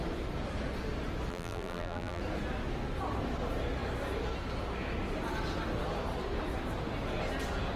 Sao Paulo, Frei Caneca Shopping Centre, cafe